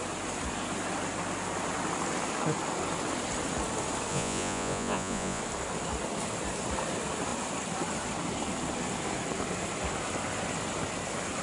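Muddy rainwater runoff rushing along a channel it has cut through the soil, a steady rushing of flowing water.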